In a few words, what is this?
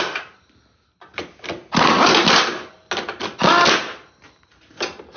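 impact wrench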